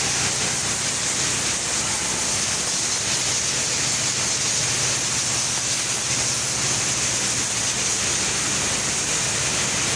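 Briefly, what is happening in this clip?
Rice mill machinery running: a steady, even noise of milling machines and a paddy separator, with a low hum underneath.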